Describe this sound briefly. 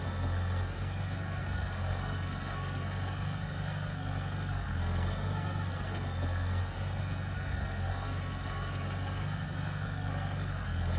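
A heavy construction machine's diesel engine running steadily.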